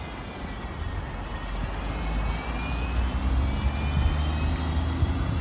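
Motor traffic: a vehicle engine running over a steady low rumble, growing louder, with its loudest surge near the end.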